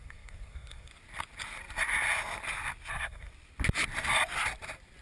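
Rustling and rubbing from footsteps through dry leaf litter and the camera being handled, in uneven bursts, with one sharp knock about three and a half seconds in.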